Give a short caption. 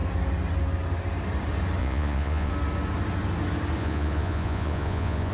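Union Pacific freight train passing close by: the diesel locomotives' engines run with a deep, steady rumble, their tones sliding down in pitch as they go past.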